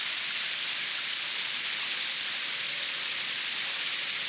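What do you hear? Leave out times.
A steady rain-like hiss with no beat or tune.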